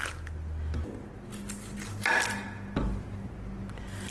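A kitchen knife cutting an onion on a wooden cutting board: a few separate knocks of the blade on the board, the loudest a sharp one a little past two seconds in, with a short ring after it.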